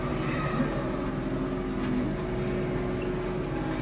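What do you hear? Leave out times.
A steady low mechanical hum, like a motor running, with a few faint short high chirps now and then.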